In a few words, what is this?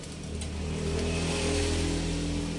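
vehicle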